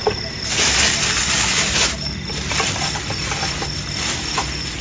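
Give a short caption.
Crickets chirping in a steady pulsing rhythm.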